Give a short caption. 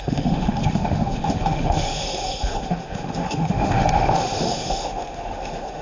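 Scuba diver's breathing through a regulator, heard underwater through the camera housing.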